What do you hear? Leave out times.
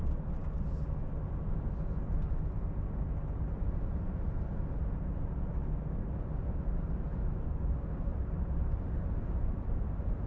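Cab interior of a Volvo FH460 truck cruising steadily at about 50 km/h: a steady low drone from its 13-litre six-cylinder diesel engine mixed with tyre and road noise.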